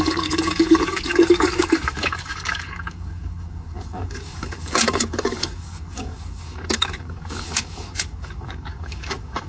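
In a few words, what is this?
pouring water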